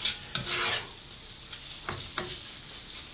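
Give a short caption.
A spatula stirring and scraping through a saucy stir-fry of meat and peppers in a nonstick skillet, with the food sizzling underneath. There are several short strokes.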